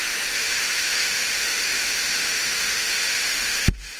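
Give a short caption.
Steady rush of an underground waterfall, water pouring and spraying down a narrow rock shaft in a cave.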